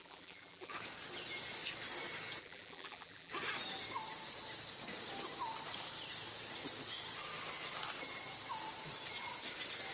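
Tropical jungle ambience: a steady, high-pitched chorus of insects, with a bird's short call repeating about every two seconds.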